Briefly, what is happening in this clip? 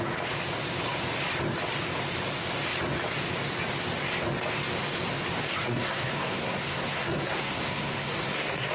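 Stamping press running.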